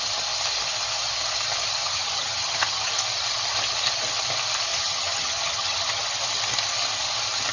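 Pieces of bacon sizzling steadily in a hot nonstick wok, with a few small crackling pops.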